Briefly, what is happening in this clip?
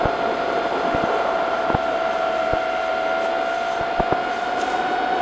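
QAV210 racing quadcopter's four brushless motors (RCX H2205 2633KV) spinning DAL 5045 tri-blade props in flight: a steady whine with a rushing hiss and light crackle, heard up close on the craft.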